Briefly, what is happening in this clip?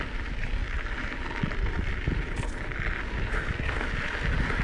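Wind buffeting the camera microphone as a Specialized Epic 8 Evo mountain bike rolls fast over a dry dirt trail. Under it is a steady rumble and rattle of the tyres and bike over the rough ground.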